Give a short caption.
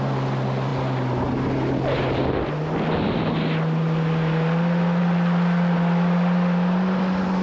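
Kawasaki SX-R 1500 stand-up jet ski's four-stroke four-cylinder engine running under way, with water rushing along the hull.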